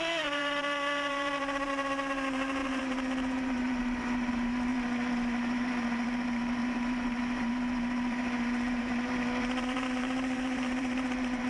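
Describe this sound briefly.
Triumph Daytona 675 three-cylinder race bike engine heard onboard at speed.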